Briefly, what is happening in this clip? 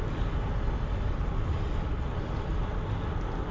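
Wind rushing over the microphone of a camera on a moving road bicycle, with a steady low rumble.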